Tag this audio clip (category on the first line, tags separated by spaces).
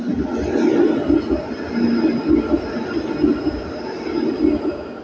Sound effects > Vehicles
tram tramway transportation vehicle